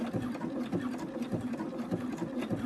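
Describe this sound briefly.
Bernina electric sewing machine zigzag-stitching a paraglider line, its needle running fast and steadily.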